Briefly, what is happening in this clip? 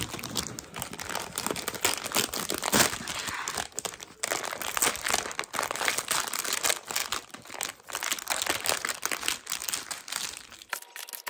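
Foil-lined instant ramen packet crinkling and rustling as hands work it open and tear it along the side.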